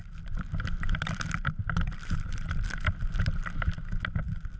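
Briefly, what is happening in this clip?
A drift trike riding over snow: heavy wind rumble on the microphone with a steady scraping whir from the wheels, broken by frequent rattles and knocks over bumps.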